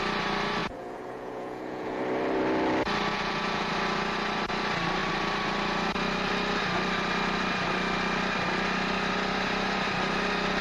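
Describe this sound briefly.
Motorcycle and car engines running at speed, with the engine sound jumping abruptly in pitch and level several times.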